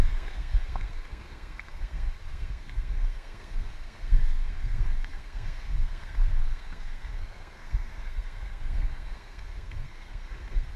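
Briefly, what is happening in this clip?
Wind buffeting the camera microphone in uneven low gusts over the steady rush of river water.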